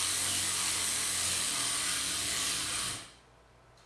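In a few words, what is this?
electric ratchet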